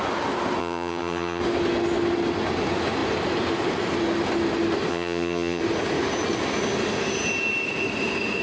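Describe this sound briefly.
Empty covered grain hopper cars of a freight train rolling past with a steady rumble of steel wheels on rail. High-pitched wheel squeal comes and goes in long, steady whistling tones as the wheel flanges grind through the curve.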